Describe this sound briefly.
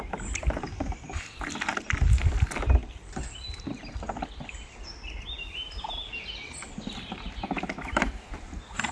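Domestic ducks and ducklings calling around a water tub.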